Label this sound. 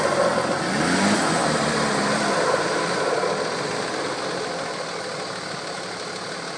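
SUV engine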